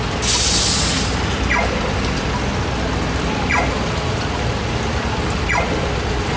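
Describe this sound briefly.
A bus running.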